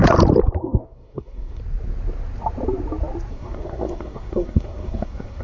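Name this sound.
water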